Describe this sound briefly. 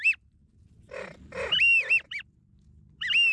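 Hand-blown duck calls in short groups of rising-and-falling whistled notes, wigeon-whistle style, with some lower notes mixed in, used to call in a passing flock.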